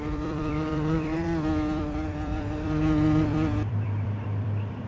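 A flying insect buzzing steadily with a slightly wavering pitch, cutting off abruptly about four seconds in. After that only a faint low hum remains.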